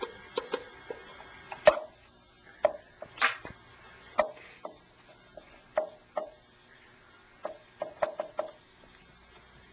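Plastic chess pieces knocked and set down on a board: a scatter of light clicks and taps. There is one louder knock about one and a half seconds in and a quick cluster of taps near the end.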